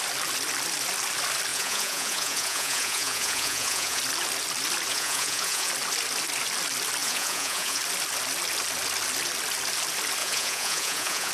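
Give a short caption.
Steady running water like a flowing stream, an even hiss without breaks, with faint steady low tones underneath.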